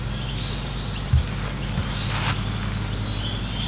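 Outdoor background of birds chirping faintly over a steady low hum, with one dull low thump about a second in.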